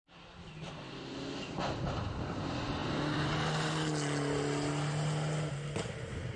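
Rally car passing at speed on a gravel road, its engine at high revs, building to loudest as it goes by about four seconds in and then fading. The sound cuts out briefly at the very start.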